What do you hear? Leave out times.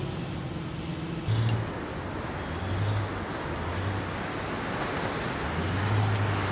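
Tracked amphibious assault vehicles running on a beach and into the surf: engine and track noise mixed with splashing water. The sound shifts abruptly a few times as shots change.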